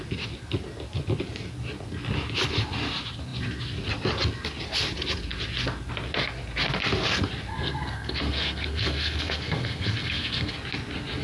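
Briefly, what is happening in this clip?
Sheet of paper being folded and creased by hand: irregular soft rustles and crinkles, with sharper crackles scattered throughout.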